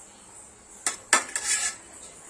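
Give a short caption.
A spatula clinking and scraping against a metal cooking pot as cooked biryani rice is turned over from the bottom. There are about seven sharp clinks, irregularly spaced, some in quick pairs.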